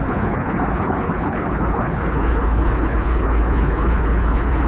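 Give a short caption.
Steady cabin noise of an Airbus A321 airliner in flight: engine and airflow noise with a strong low rumble.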